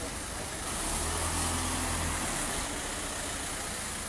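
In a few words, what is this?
car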